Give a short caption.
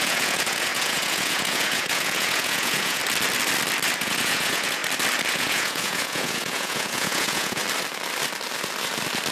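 Chinese New Year fireworks and firecrackers going off without a break: dense bangs and crackle.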